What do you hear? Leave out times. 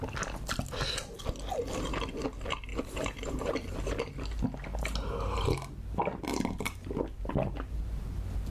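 Close-miked person chewing spicy sauce-coated fried chicken.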